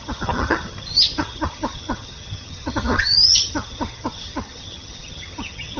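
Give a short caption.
Pheasant calls (Lophura, silver pheasant type).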